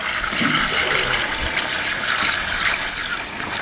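Diesel fuel pouring in a steady stream from a metal tin through a plastic funnel into a fuel tank.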